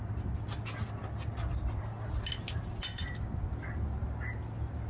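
Hand tools clinking on metal while the bell housing bolts of a bus transmission are being worked loose: scattered light metallic clinks and taps over a steady low hum.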